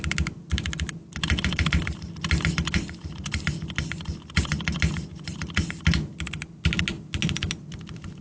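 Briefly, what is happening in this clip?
Typing on a Think6.5 V2 aluminum-case mechanical keyboard with lubed, filmed Mauve linear switches and PBT keycaps. Separate key presses come first.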